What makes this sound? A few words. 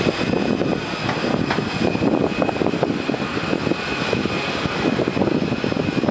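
jet engine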